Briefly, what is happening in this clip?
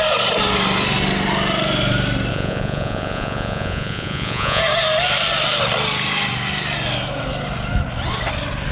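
Brushless electric motor of a Traxxas Rustler 4x4 VXL RC truck on a 3S LiPo whining up and down in pitch as it speeds up and slows.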